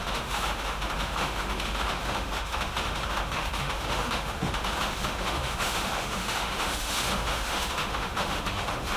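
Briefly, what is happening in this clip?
Steady rain falling, a dense, even patter of fine drops.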